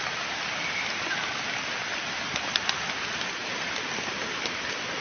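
Steady rain falling on forest leaves and ground, with a few sharp ticks about two and a half seconds in.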